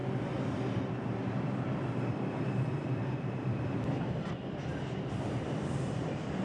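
New York City subway car in motion, heard from inside: a loud, steady rumble of the train running on the rails, with a faint thin high tone over it.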